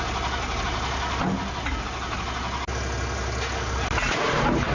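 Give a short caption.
Dodge Charger Hellcat's supercharged V8 idling steadily, shortly after its first start since sitting in storage.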